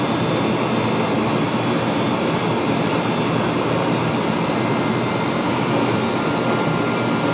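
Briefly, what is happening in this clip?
Steady rushing of air and machine noise from the running fibre-drawing rig and its surrounding lab equipment, with a faint, constant high-pitched whine.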